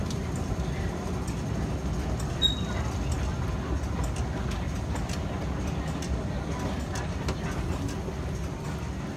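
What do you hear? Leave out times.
Underground railway station ambience: a steady low rumble and hum of escalators and station machinery, with indistinct voices of passengers.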